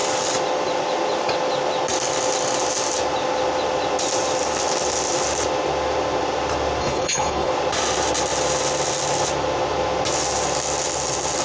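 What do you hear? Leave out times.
Electric arc welding on car leaf-spring steel.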